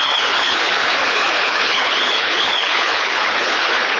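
Studio audience applauding, a dense, even clapping that holds steady throughout.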